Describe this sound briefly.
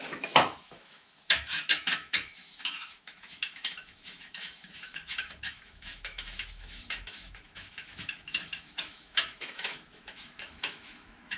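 Hand tools and metal bicycle parts clinking, clicking and scraping in irregular bursts during bicycle repair work.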